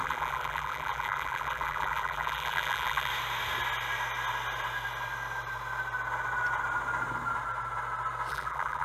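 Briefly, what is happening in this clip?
HO scale model diesel locomotive running toward the camera with its train. Its motor and wheels on the track make a whine that glides up and down in pitch and grows steadily louder as it nears.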